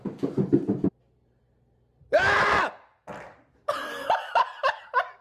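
Human vocal sounds: a short, loud scream about two and a half seconds in, then a run of quick repeated vocal bursts, about three a second, that goes on to the end.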